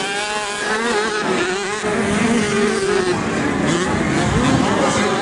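Small 65cc two-stroke motocross bikes running on the track, their high, buzzy engines rising and falling in pitch as the riders open and close the throttle.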